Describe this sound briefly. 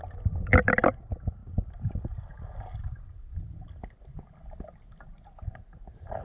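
Muffled underwater sound of a diver swimming.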